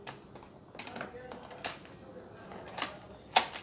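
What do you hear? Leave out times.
Scattered clicks and knocks of a wrench and plastic housing parts as the top cover of a Stihl MS 660 chainsaw is unfastened and lifted off.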